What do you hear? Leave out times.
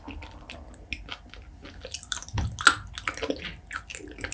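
Close-miked wet chewing and lip smacking of soy-marinated raw shrimp.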